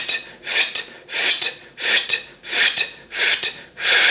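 A voice repeatedly spitting out a breathy 'f' followed straight away by a sharp 't', unvoiced, about six f-t pairs at an even pace of roughly one every two-thirds of a second. It is a singer's breath-support exercise: each pair is pushed out by the belly and core muscles contracting.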